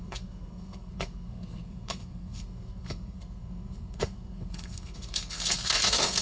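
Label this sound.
trading cards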